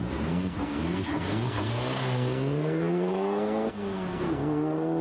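Car engine revving hard as the car accelerates away, its pitch climbing steadily for about two seconds. After a sudden break about four seconds in, the engine note drops and rises again briefly.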